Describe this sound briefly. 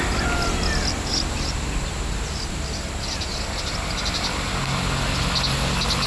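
Outdoor ambience: insects chirping in short repeated trills.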